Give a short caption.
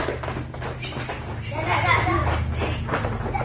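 People talking in the gym while exercising, with a few short knocks.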